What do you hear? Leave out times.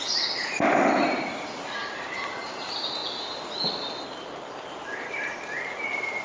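Woodland birdsong: many small birds chirping and trilling high up throughout.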